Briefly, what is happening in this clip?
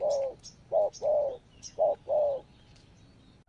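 Spotted doves cooing.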